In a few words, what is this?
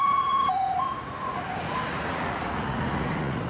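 road traffic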